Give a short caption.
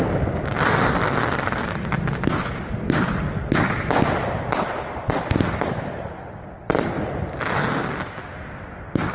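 Raccoon Fireworks 'Rules of Magic' 28-shot 500 g consumer firework cake firing: shells launching and bursting with sharp bangs in quick succession. The shots come in about four clusters, with short lulls between them.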